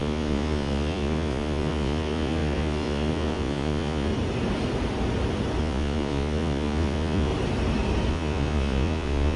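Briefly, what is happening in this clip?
R142 subway train running between stations: a steady rumble of wheels on rail and running gear.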